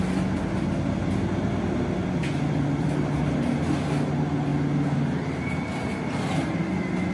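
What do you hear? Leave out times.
Inside a moving city bus: the steady drone of the engine and drivetrain with road noise.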